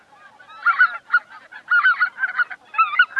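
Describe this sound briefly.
A large flock of waterbirds calling.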